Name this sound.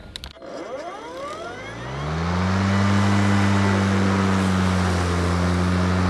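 lawn mower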